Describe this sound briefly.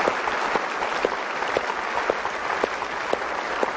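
Audience applauding.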